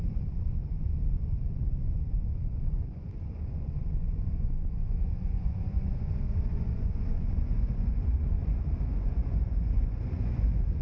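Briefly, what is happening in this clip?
Loud wind rush on a helmet microphone at riding speed over a Suzuki Hayabusa's inline-four engine.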